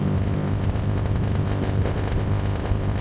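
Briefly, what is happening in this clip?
Engine of an open-cockpit track car at speed, under heavy wind rush on the onboard microphone; the engine holds a steady note for most of the time.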